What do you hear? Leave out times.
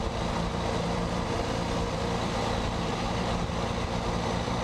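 Volvo FMX 460's 13-litre straight-six diesel running under way through a broken, straight-through exhaust stack: a loud, raw exhaust note heard right at the pipe.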